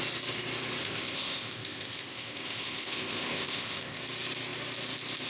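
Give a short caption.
Stick (shielded metal arc) welding: the electrode's arc crackling and sizzling steadily as a bead is run over a crack in a truck's differential housing.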